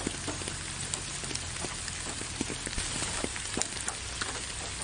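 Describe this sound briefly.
Steady rain falling, with many separate drops tapping close by and an occasional louder drop.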